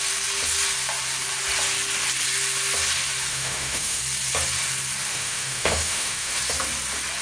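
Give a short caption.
Gravy frying with a steady sizzle in a cooking pot, being stirred, with the spoon clicking against the pot now and then.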